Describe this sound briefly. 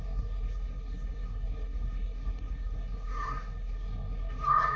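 Domestic cat giving three short, spaced meows that sound like "hello?" and "no", over a steady low hum.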